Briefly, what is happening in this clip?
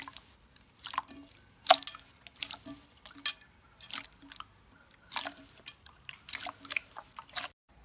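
Clear slime being pressed, poked and kneaded by hand, giving an irregular run of sharp wet pops and clicks.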